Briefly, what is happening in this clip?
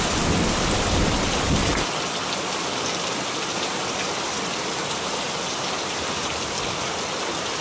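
Steady heavy rain hissing throughout.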